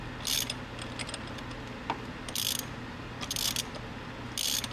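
Socket ratchet wrench clicking in four short bursts about a second apart as it is swung back between strokes. It is turning the installer tool's nut to press a harmonic balancer (crank pulley) onto an LS engine's crankshaft.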